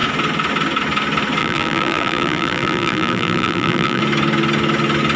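CAT mini excavator's diesel engine running steadily while it digs and swings sand, a constant engine drone.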